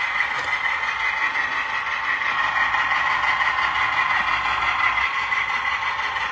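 Sound-equipped HO scale model diesel switcher playing a steady diesel engine running sound through its small onboard speaker as it pulls its train slowly along the track.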